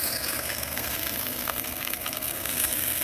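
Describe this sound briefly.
Tomahawk steak's fat cap searing on smoking-hot oiled cast iron.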